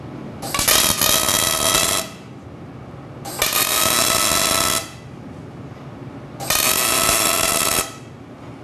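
MIG welding arc struck three times, each run a steady buzz about a second and a half long with short pauses between.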